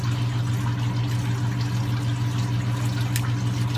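Steady hum of aquarium pumps with running water, unchanging throughout, and one small click near the end.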